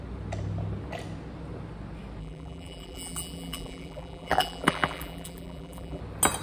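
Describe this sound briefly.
Spoon and ceramic cereal bowl clinking, with the bowl knocking on a glass tabletop.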